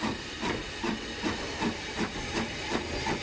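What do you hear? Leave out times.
Steam locomotive Lambton, Hetton & Joicey Colliery No. 29, an 0-6-2 tank engine, working along the line.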